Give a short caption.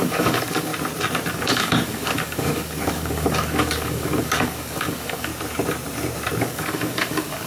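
Small screwdriver driving screws into a laptop's plastic base, with irregular light clicks and taps of the driver, screws and plastic case.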